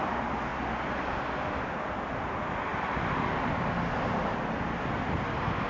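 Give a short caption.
Steady drone of a Cessna 172S Skyhawk's four-cylinder Lycoming piston engine and two-blade propeller, growing as the plane approaches at low altitude. It is mixed with a haze of road traffic noise that swells several times as vehicles pass.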